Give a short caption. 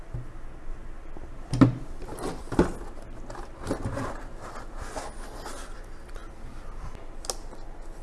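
A folding knife slitting the tape and scraping along the seams of a cardboard box, with irregular scraping and rubbing and a few sharp knocks as the box is handled and opened.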